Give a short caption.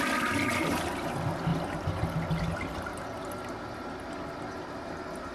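A toilet flushing.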